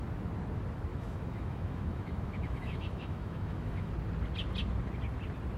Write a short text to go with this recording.
Birds singing, Traffic Sound, Rode NT4+Zoom H4n